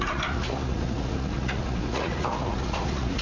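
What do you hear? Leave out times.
Drilling rig floor machinery running during tripping of drill pipe: a loud steady rumble with scattered metal-on-metal clanks.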